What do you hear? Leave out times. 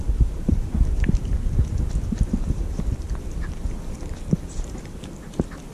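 Orange-and-white kitten eating soft cat food right at the microphone: wet chewing and smacking in quick, irregular clicks.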